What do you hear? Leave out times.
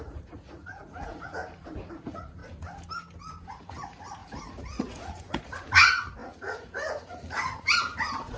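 18-day-old Weimaraner puppies giving short, high-pitched yelps, whines and small barks in scattered bursts.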